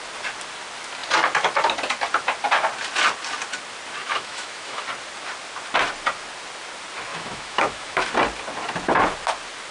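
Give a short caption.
Scattered light knocks, clicks and brief scrapes at an irregular pace.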